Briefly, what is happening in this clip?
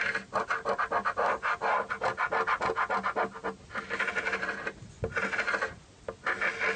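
Scratch-off lottery ticket being scratched, its coating scraped away in quick back-and-forth strokes, coming in several bursts with short pauses between them.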